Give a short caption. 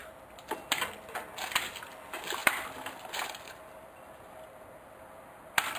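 Water-filled plastic jugs being cut with two short swords (kodachi).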